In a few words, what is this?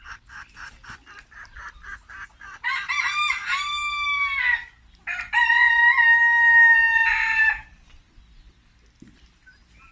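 rooster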